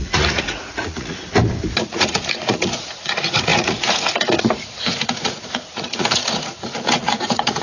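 Scraper chipping and scraping dry-ice-frozen sound-deadening mat off a car's sheet-metal floor pan, among loose dry ice pellets: a rapid, irregular run of clicks and scrapes. The freezing makes the deadening brittle so it cracks off the metal.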